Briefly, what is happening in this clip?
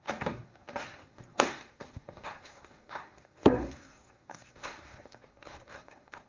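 Plastic clicks and knocks from a Lenovo ThinkPad A485 laptop being handled and turned over.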